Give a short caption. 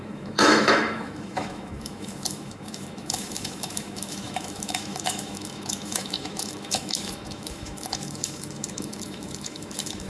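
Silicone spatula mashing and stirring shea butter with sweet almond oil in a beaker: soft squishing with many small irregular clicks of the spatula against the beaker.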